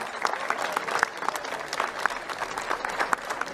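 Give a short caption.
Crowd of people applauding, a steady dense clatter of many hands clapping.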